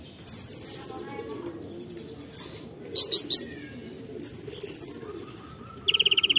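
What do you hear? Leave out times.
Male Van Hasselt's sunbird (kolibri ninja) singing in loud repeated phrases.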